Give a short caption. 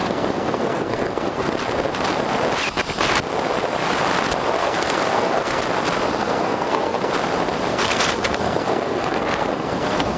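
Loud, steady wind rushing over the microphone of a camera on an electric bike riding fast along a road, with a few short gusts.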